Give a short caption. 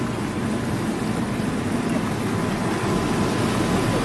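Patrol boat engines running steadily under way, with water rushing along the hull.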